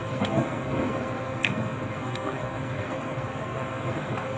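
Steady background hum of a large hall with a faint constant tone, and a few light clicks, about half a second and one and a half seconds in.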